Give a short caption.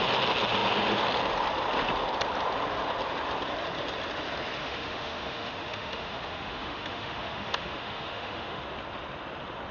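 G-scale model freight train running on garden track, hauled by a Canadian Pacific FA-1 diesel model.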